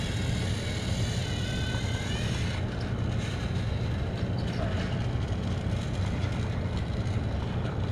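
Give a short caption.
Battery-operated Thomas & Friends TrackMaster toy train running on plastic track, its small electric motor and gears whirring steadily.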